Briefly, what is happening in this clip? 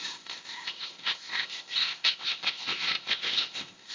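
Paintbrush bristles scrubbing rapidly back and forth along a tyre bead and steel wheel rim, an irregular scratching of many quick strokes. Thin homemade rubber-and-petrol bead sealant is being brushed into the joint to stop air leaking past the bead.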